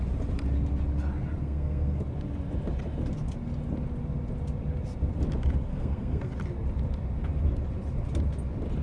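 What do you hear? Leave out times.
Cabin noise of a coach bus on the move: a steady engine drone and low road rumble, with frequent short knocks and rattles.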